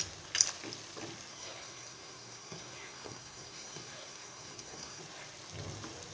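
Mutton, onions and spice powders frying faintly in oil in a non-stick wok while a plastic slotted spatula stirs and scrapes through them. The spatula knocks sharply against the pan twice in the first second.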